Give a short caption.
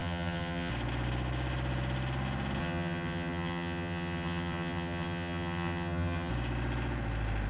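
Toyota-based Nanni turbo diesel marine engine running while the throttle is worked.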